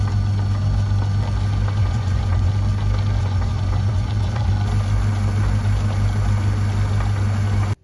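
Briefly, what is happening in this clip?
Small metalworking lathe running under power.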